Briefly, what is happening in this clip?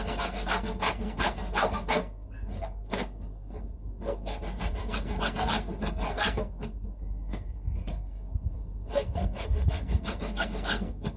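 Hacksaw cutting through a 110 mm PVC waste pipe by hand, in quick back-and-forth strokes.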